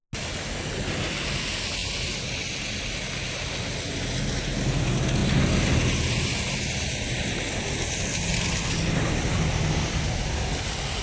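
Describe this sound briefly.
Steady rain hiss with wind buffeting the microphone in typhoon weather.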